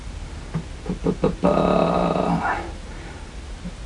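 A man's drawn-out "uhh" hesitation, held for about a second and rising in pitch at the end, after a few soft clicks.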